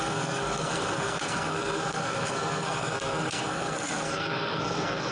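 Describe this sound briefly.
Chicken with tomatoes and spices frying in a metal pot, a steady sizzle.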